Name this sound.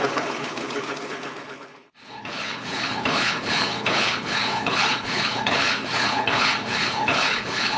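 power hacksaw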